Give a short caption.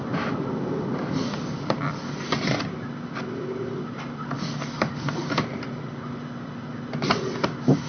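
Pages of a photo book being turned by hand: faint paper rustles and flicks in several short bursts.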